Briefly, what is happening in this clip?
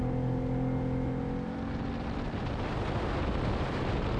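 Outboard motor of a Key West 1720 center-console boat running under way.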